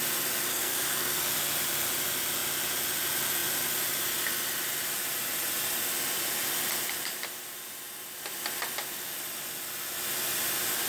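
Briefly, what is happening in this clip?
Nissan Sunny's engine idling steadily, heard close up in the open engine bay.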